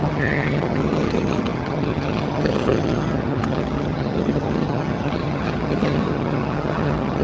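Orange tabby cat purring steadily while being stroked along its back.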